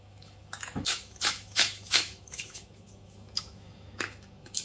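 Handheld glass seasoning grinder twisted over a plate of food: a run of short, crisp grinding rasps about two a second, then a few lighter clicks.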